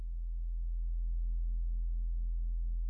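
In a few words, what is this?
subwoofer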